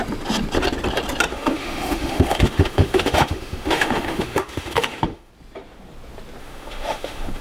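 Foam-board model wing being handled and rubber-banded onto its wooden dowel mounts: a dense run of rubbing, scraping and sharp clicks that drops away about five seconds in, with a few more clicks near the end.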